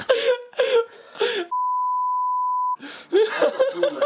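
Short vocal cries from someone reacting to a mouth burning with Reaper chilli sauce. Just under one and a half seconds in, they are cut off by a steady one-tone censor bleep lasting about a second with all other sound muted. Then comes a quick run of short gasping cries, several a second.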